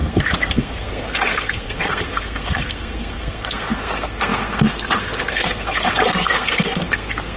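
Hands scooping in wet mud and water, with faint scattered squelches and splashes and one sharper knock about four and a half seconds in.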